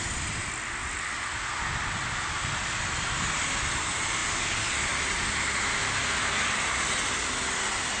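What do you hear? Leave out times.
Busy road traffic, cars and motorcycles passing in a steady rumble.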